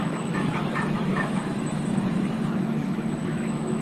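A radio-controlled boat's brushless motor running at a distance on the water. It makes a steady thin high whine over a low, even hum, and the whine fades about halfway through.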